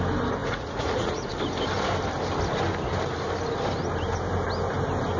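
Caterpillar tracked hydraulic excavator's diesel engine running steadily while it tears into a wooden house, with scattered cracks and crunches of breaking timber and debris.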